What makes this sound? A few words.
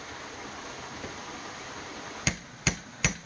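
hammer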